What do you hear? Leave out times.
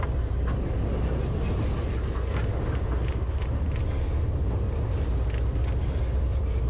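Steady low rumble of wind buffeting the microphone over a sportfishing boat's engine, with a few faint ticks.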